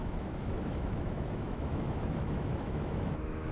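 TVS Apache 160 single-cylinder motorcycle held flat out at about 120 km/h, its engine buried under heavy wind rush on the on-board microphone. About three and a half seconds in, the wind drops back and the engine's steady note comes through clearly.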